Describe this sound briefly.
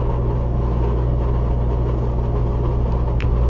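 A small plastic action figure being handled and posed, giving a few faint sharp clicks, over a steady low hum.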